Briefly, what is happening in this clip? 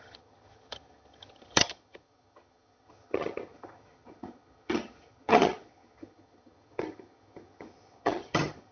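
Irregular clicks and knocks of plastic skincare bottles and containers being taken from a small mini fridge and set down on a stone countertop, with the fridge's door handled. The knocks come one or two at a time, with short quiet gaps between them.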